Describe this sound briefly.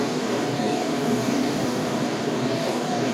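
Heavy machinery running steadily: a loader's diesel engine at a constant speed, with a hydraulic whine whose pitch drifts slightly.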